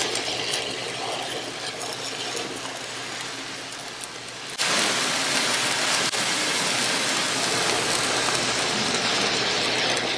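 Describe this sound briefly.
Stick (shielded metal arc) welding with a 7018 low-hydrogen electrode: the arc crackles steadily as a horizontal fill stringer is run along a groove weld.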